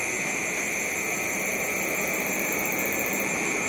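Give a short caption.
Jet airliner's engines on approach: a steady high-pitched whine over a rushing roar.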